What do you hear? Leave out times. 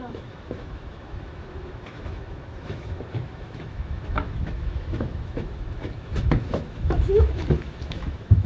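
Bumps, knocks and footsteps of a mattress being carried up a flight of stairs.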